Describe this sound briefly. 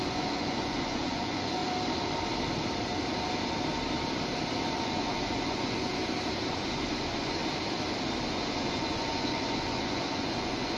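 Diesel trains idling at the platforms: a steady mechanical drone with a few constant tones, unchanging throughout.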